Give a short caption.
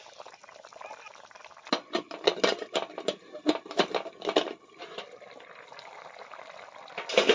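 Fish curry with tomatoes bubbling at a rolling boil in an iron kadai.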